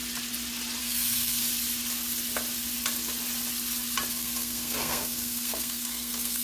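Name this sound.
frying meat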